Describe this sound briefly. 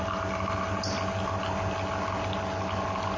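Deer DR1280 espresso machine pulling a double shot: the pump starts suddenly and hums steadily while coffee streams into two cups, the pouring sound slowly falling in pitch.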